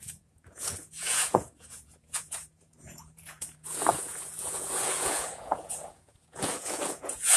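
Steel square-point shovel scraping and scooping sand from a pile on pavers, in several rough bursts: a longer scrape of about two seconds starting about three and a half seconds in, and the loudest one near the end.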